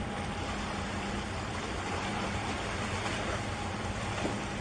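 Choppy harbour water washing and churning against the concrete tetrapods of a breakwater, a steady rushing noise, with a low, steady ship's engine hum underneath.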